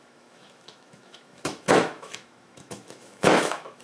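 Chef's knife cutting through cabbage leaves onto a plastic cutting board: two loud crunching cuts about a second and a half apart, with a smaller cut and a few light taps between them.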